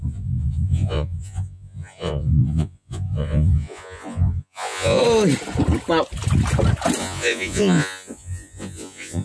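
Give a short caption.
A hooked tuna being hauled in by hand line and landed in a small boat.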